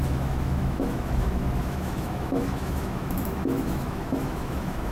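Marker pen writing on a whiteboard: soft strokes with a few short squeaks.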